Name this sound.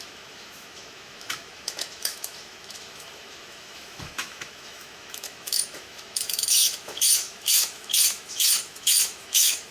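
ratchet wrench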